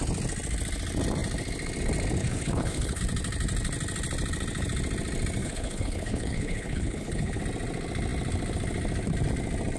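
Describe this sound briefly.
Small fishing boat's long-shaft outboard engine running steadily, with a few brief knocks or splashes over it.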